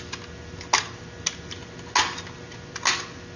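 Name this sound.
workbench handling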